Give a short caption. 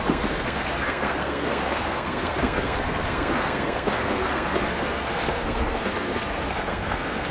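Steady rushing of water, an even noise with no distinct events.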